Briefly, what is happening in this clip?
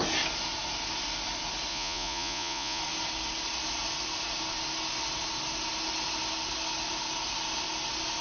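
ARIX CNC vertical milling machine running its automatic tool-setter measuring cycle, the spindle head feeding down toward the tool setter.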